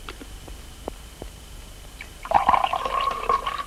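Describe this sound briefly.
A telephone handset slammed down onto its cradle with a sharp clack.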